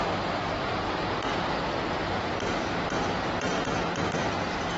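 Chalk ticking against a chalkboard while writing: about eight faint, sharp ticks at uneven intervals, coming closer together in the second half.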